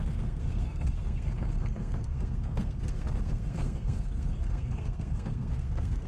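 Car driving on a gravel road, heard from inside the cabin: a loud, steady low rumble of tyres and engine, with a few scattered sharp clicks partway through.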